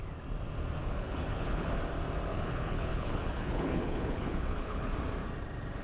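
Motorcycle on the move: the Royal Enfield Himalayan 450's single-cylinder engine running under steady wind rush on the bike-mounted microphone, a continuous low rumble.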